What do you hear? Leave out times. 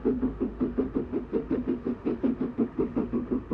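BR Standard Class 4 4-6-0 steam locomotive working hard up a cliffside gradient with an excursion train.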